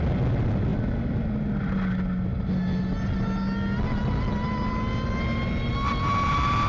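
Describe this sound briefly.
Ariel Atom engine at full racing pace, recorded onboard the open car with heavy wind rush.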